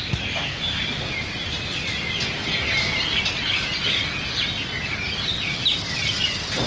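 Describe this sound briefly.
A dense, continuous chorus of many small birds chirping and twittering, with a few brief sharp clicks.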